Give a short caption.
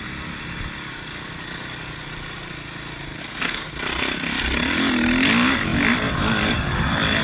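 Yamaha YZ450F single-cylinder four-stroke motocross engine revving up and down with the throttle while riding, heard close from a camera mounted on the bike.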